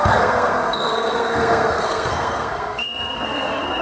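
Echoing sports-hall sounds during a volleyball match: a hum of voices, a few sharp knocks of a ball on the floor, and high shoe squeaks on the court, one drawn out for about a second near the end.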